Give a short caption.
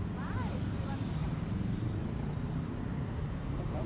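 Busy street traffic of motor scooters running and passing close by, a steady engine rumble.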